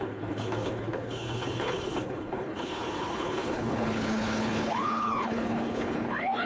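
Young women whooping and shouting with joy as they ride bicycles, with a car driving past along the road. One long rising-and-falling 'woo' comes about five seconds in, and more shouts come near the end.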